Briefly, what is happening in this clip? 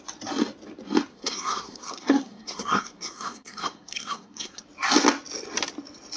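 Close-up mouth sounds of a person biting and chewing hard frozen ice and freezer frost.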